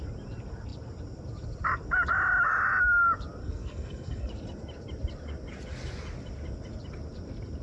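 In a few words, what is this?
rooster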